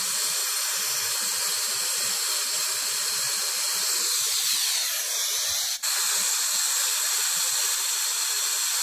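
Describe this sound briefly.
Brazing torch flame hissing steadily against copper tubing at a filter drier, with nitrogen purging through the lines.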